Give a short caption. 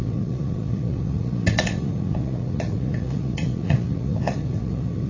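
Irregular small metallic clicks and ticks of a dimple pick and tension wrench working the pins of a Mul-T-Lock Interactive+ dimple lock cylinder, over a steady low hum.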